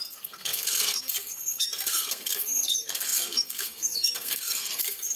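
Cast-iron hand water pump being worked: repeated metallic squeaks from the handle with each stroke, and water gushing from the spout into a plastic bucket in a steady rhythm of strokes.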